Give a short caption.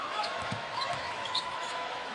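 Arena crowd murmuring steadily, with a basketball being dribbled on the hardwood court.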